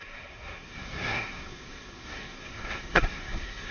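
A paintball player breathing softly close to the microphone, then one sharp knock about three seconds in, followed by a few low thumps of movement.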